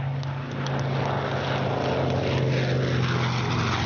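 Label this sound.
propeller aircraft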